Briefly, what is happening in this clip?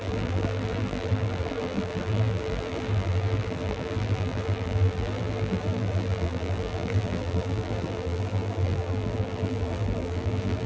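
Red Rhaetian Railway electric train running past with a steady hum and rumble.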